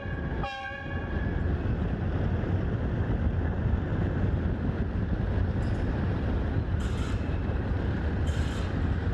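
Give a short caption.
Horn of a 060-DA (Electroputere LDE2100) diesel locomotive.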